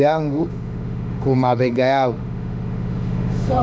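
A steady low engine hum runs under short bits of speech and grows slightly louder over the last second or so.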